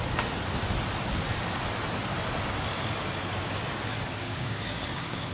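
Steady, even rushing background noise, of the kind of distant road traffic, with a faint click about half a second in.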